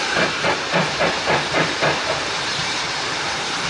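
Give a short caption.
GWR 57xx pannier tank locomotive 7714 working hard with a train of coaches.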